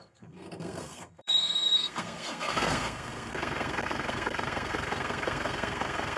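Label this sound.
jeep engine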